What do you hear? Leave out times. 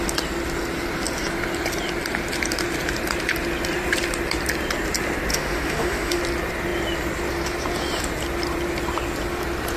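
Shiba Inu gnawing a boiled chicken carcass.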